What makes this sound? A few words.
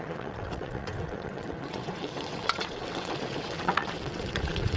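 gas stove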